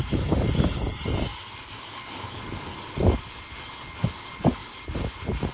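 Foppapedretti cordless stick vacuum running on the higher of its two power settings: a steady high motor whine with rushing airflow. Over it the crevice tool's brush scrubs back and forth on car floor carpet in irregular rubbing strokes.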